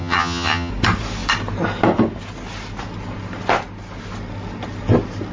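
A marble rolling pin knocking and clicking on a kitchen counter as pizza dough is rolled out: a dozen or so irregular sharp knocks, the loudest about two and three and a half seconds in.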